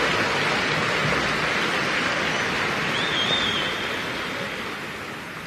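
A large audience applauding in a big hall, a dense steady clatter of clapping with a short high whistle about three and a half seconds in, fading away near the end.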